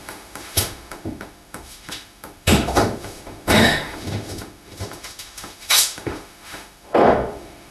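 Handling noises from beer-bottling gear: about five separate knocks and clunks, a few seconds apart. The last one, near the end, is the loudest and has a short ring.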